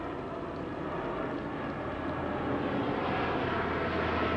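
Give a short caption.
Large propeller airplane flying low overhead, its engine drone growing steadily louder as it approaches, with a slowly falling whine.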